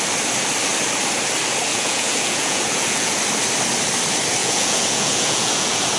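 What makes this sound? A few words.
waterfall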